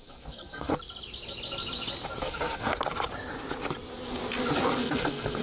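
Honey bees buzzing steadily inside a cell starter box packed with shaken-in nurse bees, with a few brief clicks.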